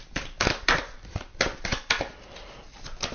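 Fortune-telling cards being shuffled by hand: an irregular run of sharp card flicks and snaps.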